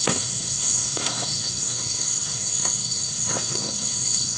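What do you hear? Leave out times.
Steady high-pitched chorus of forest insects at night.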